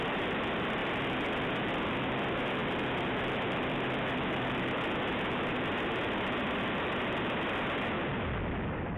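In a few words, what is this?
model aircraft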